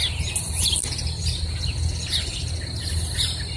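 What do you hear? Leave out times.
Songbirds chirping faintly in a dawn chorus, many short scattered calls, over a steady high tone and a low background rumble.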